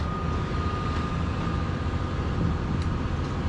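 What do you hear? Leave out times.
A large engine running steadily with a thin whine over it, and scattered knocks and clanks of metal.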